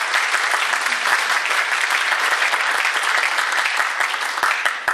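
Audience applauding, thinning to a few separate claps near the end.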